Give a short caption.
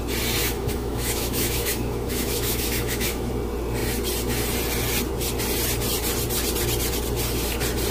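Charcoal being worked into drawing paper with a shading tool: rapid, scratchy rubbing strokes with a few short pauses, over a steady low hum.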